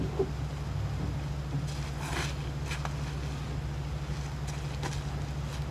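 Canoe tie-down straps being pulled tight: two short rasping swishes of webbing and hands against the canoe, about two seconds in and louder near the end, with a few light clicks, over a steady low hum.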